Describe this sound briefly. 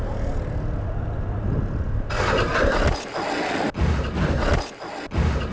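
Wind rushing over the microphone and a Honda motorcycle's engine running while it is ridden through bends.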